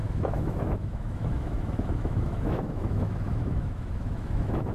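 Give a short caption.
Motorcycle engine running steadily under way, a continuous low drone with a few brief knocks from the road.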